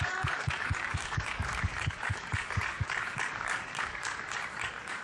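Crowd applauding, with a beat of low thumps about four a second through the first three seconds; the clapping dies down near the end.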